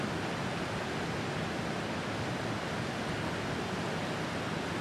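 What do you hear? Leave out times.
Rocky mountain river rushing over boulders and rapids, a loud, steady roar of white water.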